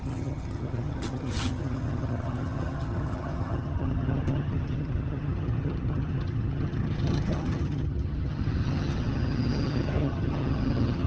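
Onboard running noise of an A1 class electric tram pulling away from a stop and rolling along street track: a steady low rumble of wheels on rails and running gear, growing a little louder as it gets under way, with a faint high whine near the end.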